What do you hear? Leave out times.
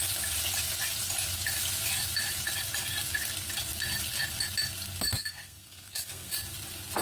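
Sliced onion and green chilli sizzling as they hit hot mustard oil in an aluminium kadai, a steady hiss that starts suddenly.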